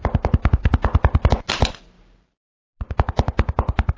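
Rapid run of sharp clicks, about a dozen a second, ended by a louder hissing burst about one and a half seconds in; after a second's pause the clicking starts again.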